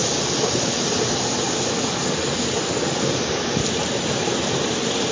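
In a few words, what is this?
river water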